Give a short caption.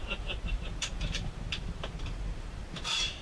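Galley cabinet doors and a small dishwasher door being handled: scattered light clicks and knocks.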